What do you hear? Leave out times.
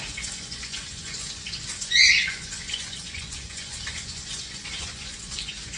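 Chef's knife cutting through an onion on a wooden cutting board: about ten sharp, irregular knocks of the blade on the board. Three short high chirps sound in among the cuts.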